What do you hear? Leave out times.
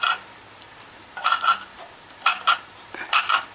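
Budgerigar tapping its beak against a hollow plastic maraca toy.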